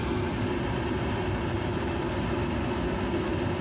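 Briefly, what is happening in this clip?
Evcon/Coleman 80% low-NOx gas furnace running with a steady low rumble.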